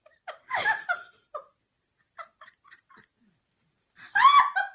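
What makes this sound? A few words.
laughter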